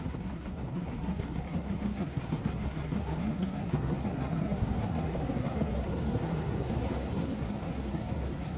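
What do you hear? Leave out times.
Rice combine harvester running steadily at working revs while it cuts rice.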